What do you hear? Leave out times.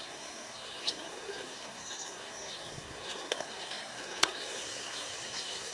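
Outdoor ambience with small birds chirping repeatedly in short high notes, and a few sharp clicks.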